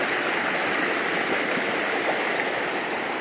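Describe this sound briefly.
Shallow mountain river rushing over stones and boulders in white-water rapids.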